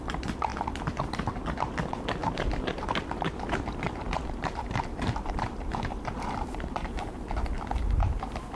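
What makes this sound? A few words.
horse hooves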